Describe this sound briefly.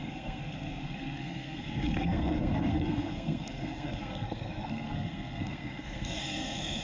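Scuba diver breathing through a regulator underwater: a short hiss on each inhale.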